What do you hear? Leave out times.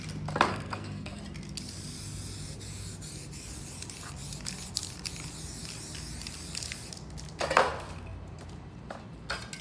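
Aerosol spray-paint can hissing in spurts as paint is sprayed onto a canvas.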